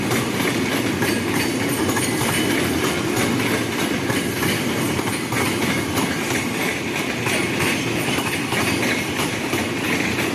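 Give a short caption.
KRL Commuter Line electric multiple unit rolling past at close range, a steady rumble of wheels and running gear with some rail clatter.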